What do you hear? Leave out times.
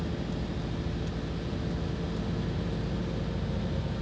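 Iveco Crossway Line bus under way, its engine running steadily as a low drone with a thin whine that drifts slowly in pitch, over road rumble.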